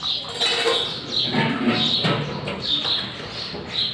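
Birds chirping, a short high call about once a second, over the scraping and clicking of a small screwdriver prising at a portable Bluetooth speaker's plastic casing.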